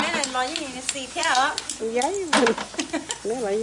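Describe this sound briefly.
Several voices talking over frequent sharp clicks and taps of metal spoons against snail shells.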